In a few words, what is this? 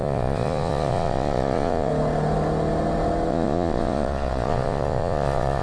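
car engine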